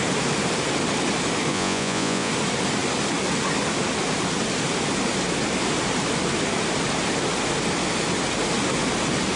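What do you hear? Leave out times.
River water rushing steadily over rocks through a small cascade, an even, unbroken rush.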